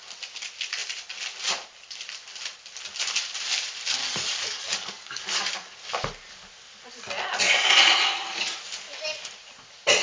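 Paper and plastic packaging rustling and crinkling as gifts are handled and unwrapped, with a louder stretch of rustling near the end.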